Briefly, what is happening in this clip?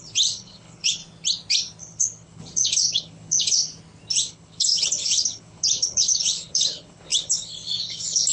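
Saffron finch calling and singing.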